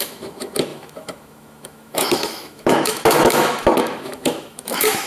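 Metal clicks, knocks and short rattles from a hand-held, home-made giant automatic centre punch being pressed down, tapped and moved about on a wooden bench while its firing mechanism fails to release. The densest, loudest clatter comes about halfway through.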